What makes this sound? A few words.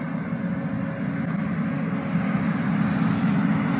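engine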